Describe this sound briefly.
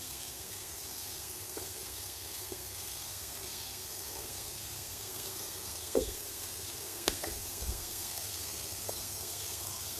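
Steady faint hiss with a few single short taps.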